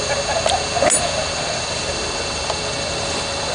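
A golf club striking the ball out of the rough: one sharp click about a second in, over faint steady background noise.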